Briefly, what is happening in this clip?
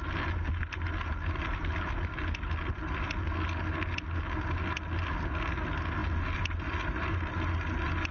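Steady, loud wind rush and road rumble from a bicycle riding along, picked up by a GoPro Hero 2 mounted on the seat post. The low rumble is heaviest and is unbroken throughout.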